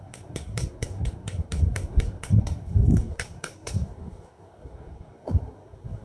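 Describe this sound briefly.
Hands handling small plastic doll accessories and their packaging.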